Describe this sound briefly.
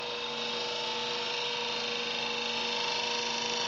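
A gouge cutting a spinning ash blank on a wood lathe.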